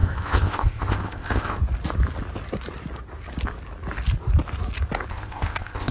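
Footsteps crunching irregularly on a gravel path, with the light clinks of a metal chain dog leash.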